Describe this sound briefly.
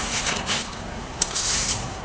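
Small hand brush sweeping shattered glass across a laminate floor in several short strokes, the glass shards scraping.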